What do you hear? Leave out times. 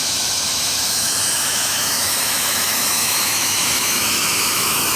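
Compressed air rushing out of the open end of a fibre-optic duct in a steady loud hiss, as fibre cable is being blown through it toward the handhole.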